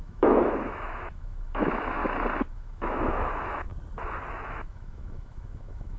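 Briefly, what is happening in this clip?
Aircraft radio or intercom audio in the headset.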